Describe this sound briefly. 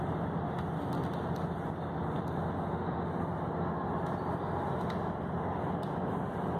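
Steady road noise of a car driving at highway speed: tyre roar and engine hum at an even level, without change.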